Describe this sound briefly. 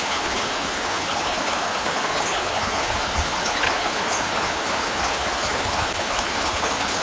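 Outdoor bush ambience.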